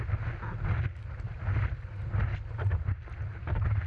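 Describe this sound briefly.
Whitewater rushing and splashing over the nose of a surfing longboard, heard from a camera mounted on the board, with a heavy low rumble from water and wind buffeting.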